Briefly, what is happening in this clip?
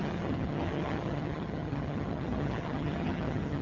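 Autorack freight cars rolling past close by: a steady loud rumble of steel wheels on rail with a regular clickety-clack as the wheels cross rail joints.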